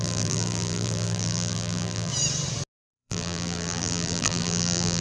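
Motorcycle engine running steadily with a low hum, with high chirps repeating about once a second over it. The sound cuts out completely for about half a second around three seconds in.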